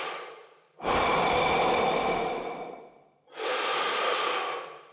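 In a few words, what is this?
breathing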